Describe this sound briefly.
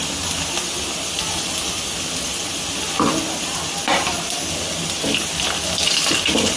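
Chirer pitha balls sizzling and crackling in hot frying oil in a pan, with a few sharp clinks of a steel spoon against the pan as they are lifted out.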